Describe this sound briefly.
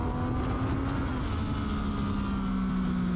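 Yamaha FZ-09's 847 cc inline-three engine through a full Akrapovič exhaust, heard from the rider's seat. It runs steadily at cruising speed.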